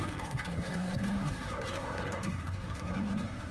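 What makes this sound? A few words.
cattle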